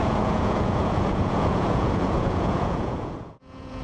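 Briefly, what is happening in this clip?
Onboard sound of an FPV model aircraft.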